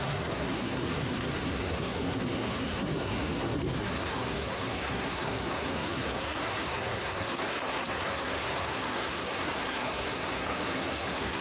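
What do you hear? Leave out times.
Steady rain falling on the street and lawns.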